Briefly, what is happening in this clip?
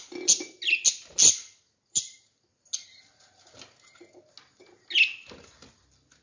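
Budgerigars chirping.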